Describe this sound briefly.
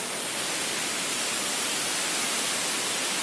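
Steady wind ambience: an even rushing noise with no gusts and no change in level.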